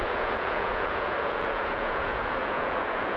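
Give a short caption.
Steady jet engine roar from an arriving Boeing 777-300ER's GE90 turbofans.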